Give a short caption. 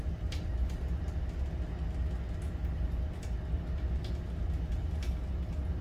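Small water pump running with a steady low hum, pushing water through an inline carbon filter whose outlet pours into a cup. Scattered faint ticks run through it.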